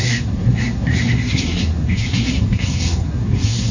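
Dry-erase marker writing on a whiteboard: about six short, faint strokes of the tip as words are written.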